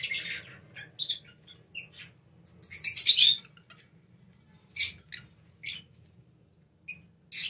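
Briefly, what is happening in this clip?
A flock of Fischer's lovebirds calling: shrill chirps and squawks in irregular clusters, with quieter gaps between.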